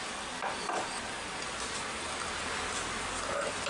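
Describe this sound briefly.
Miniature cookware being handled: light clicks and knocks of a tiny ceramic cup and a small cast-iron skillet.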